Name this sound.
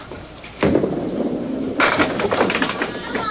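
bowling pins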